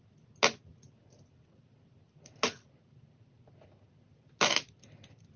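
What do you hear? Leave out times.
Australian $1 coins clicking against each other as they are handled and set down one by one.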